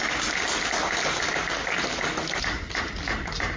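Audience applauding: dense, irregular clapping that thins out and gets quieter towards the end.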